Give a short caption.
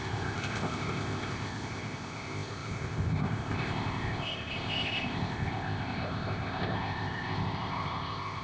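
Road traffic on a street at night: a steady rumble and hiss of passing vehicles that swells and fades.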